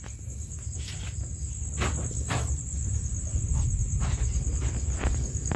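Crickets trilling steadily: a high, fast-pulsing chirr over a low rumble. There are a few soft taps and knocks, around one and a half seconds in and again near the end.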